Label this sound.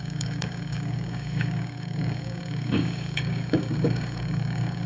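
handling noise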